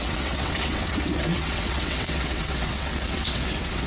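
Batter-coated vegetable slices deep-frying in a wok of hot oil: a steady sizzle with fine crackling.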